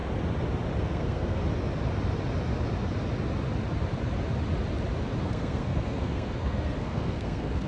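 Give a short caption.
Steady rushing roar of the Iguazu Falls heard from a distance, with wind rumbling on the microphone.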